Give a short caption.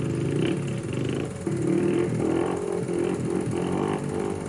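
A 250 cc four-stroke single-cylinder trail bike engine running under throttle, its pitch rising and falling as it is revved.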